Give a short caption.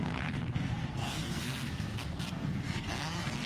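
Motocross dirt bike engines running under a steady low drone, with revs rising and falling as the bikes accelerate and come off the jumps.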